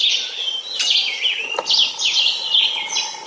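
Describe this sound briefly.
A chorus of birds chirping, many short high calls following one another quickly and overlapping without a break.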